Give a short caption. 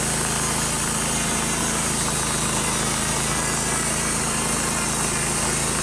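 Wood-Mizer LT35 hydraulic sawmill running under load as its band blade cuts a slab from a walnut log, a loud steady engine and saw noise.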